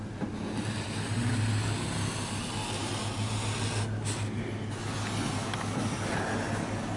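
Scratchy hiss of a marker pen being drawn along a wooden straightedge across a painted baseboard, easing off briefly about three and a half seconds in, over a low steady hum.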